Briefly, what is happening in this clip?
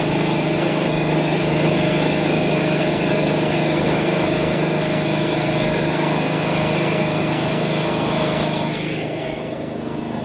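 Generator set's engine started with a key.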